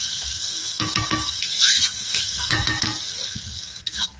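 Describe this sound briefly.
Chicken curry sizzling in an iron kadai while a spatula stirs and scrapes through it.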